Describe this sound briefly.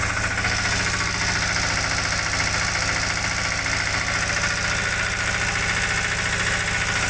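Piaggio Ape three-wheeler's engine idling steadily with a rapid, even beat.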